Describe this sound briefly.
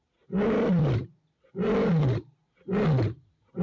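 Male white lion roaring a full territorial bout at rival males. There are three long, deep roars.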